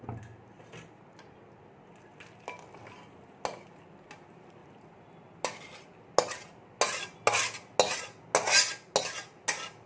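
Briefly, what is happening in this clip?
A spatula scraping and knocking against a metal kadai as cooked curry is scooped out into a steel bowl.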